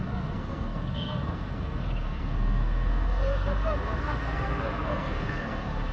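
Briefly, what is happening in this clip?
Motor scooter riding along a town street.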